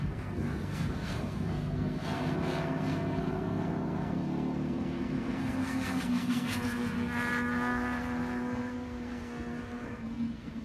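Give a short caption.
Harley-Davidson Breakout's V-twin engine running under way, its pitch rising and falling with the throttle.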